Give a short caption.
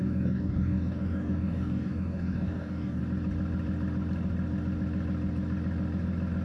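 Nissan RB25 turbocharged straight-six in a Mk1 Ford Capri idling steadily.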